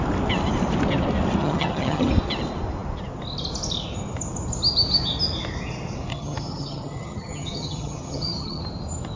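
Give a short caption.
Outdoor ambience with several small birds singing and chirping in short phrases and trills, over a steady low rumble.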